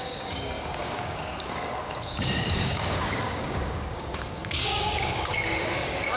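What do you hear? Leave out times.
A badminton doubles rally.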